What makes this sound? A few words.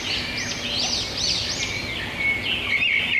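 bird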